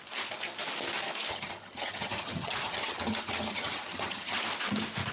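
Three-and-a-half-week-old Dalmatian puppies playing: short squeaks and grunts among busy scuffling and scratching of paws on fleece bedding and newspaper.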